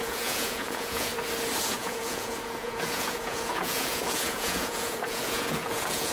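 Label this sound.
scraping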